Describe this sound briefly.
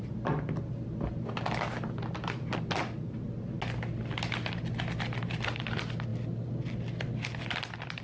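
Clear plastic product bag crinkling and crackling in the hands in irregular bursts.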